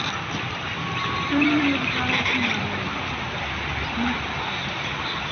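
Steady outdoor background noise with faint, brief distant voices, the clearest about one and a half seconds in.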